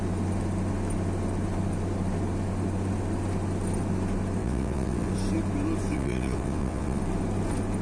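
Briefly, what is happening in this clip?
Steady engine drone and road noise inside a vehicle's cab while it cruises at an even speed.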